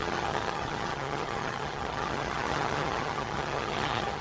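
Car driving at road speed: steady road and wind noise heard from inside the cabin.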